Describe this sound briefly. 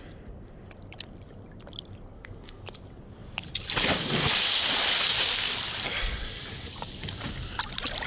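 Ocean water splashing and sloshing close to the microphone, with a low rumble of wind on the microphone.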